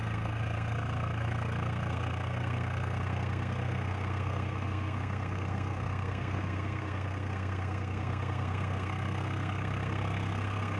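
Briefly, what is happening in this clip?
Swaraj 735 XT tractor's three-cylinder diesel engine running steadily while hauling a loaded trolley.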